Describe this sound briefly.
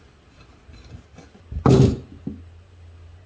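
A screwdriver working the screws of a Rochester 4GC carburetor's cast body.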